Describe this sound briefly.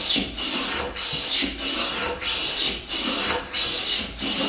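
A metal hand plane takes repeated strokes along the edge of a wooden vice jaw, planing a chamfer.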